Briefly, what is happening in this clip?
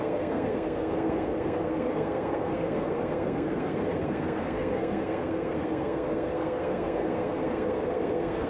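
KRL electric commuter train running at speed, heard from the driver's cab: a steady two-tone hum over a continuous rushing noise.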